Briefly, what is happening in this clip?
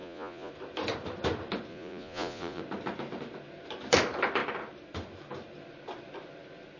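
Table football in play: the hard ball struck by the rod-mounted players and knocking off the table, in scattered sharp knocks and quick clusters of knocks.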